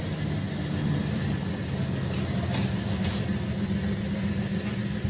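A small engine running steadily with an even low hum.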